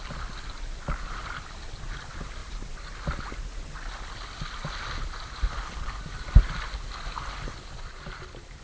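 Legs wading through shallow seawater, sloshing and splashing, with one sharp knock about two-thirds of the way in. Near the end the sound turns muffled and underwater, with a steady low tone.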